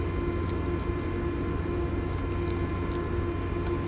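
Steady low mechanical drone with a constant hum, from large machinery running near the river bank, with a few faint ticks over it.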